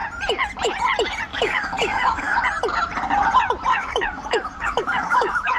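Recorded bird calls played as a decoy lure, several birds overlapping: a low note falling in pitch repeats about three times a second under dense, higher squawking and chattering calls.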